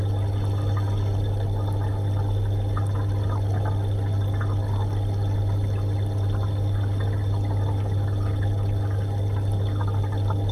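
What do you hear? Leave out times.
Aquarium water pump running with a steady low hum, water trickling and bubbling into the tank.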